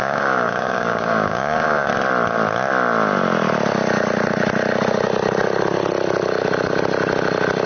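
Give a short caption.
Chinese-made STIHL chainsaw's two-stroke engine dropping to idle and idling.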